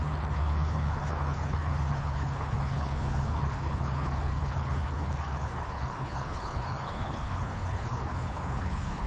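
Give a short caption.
Steady outdoor ambience: a low rumble with an even hiss over it, and a few faint, short high chirps.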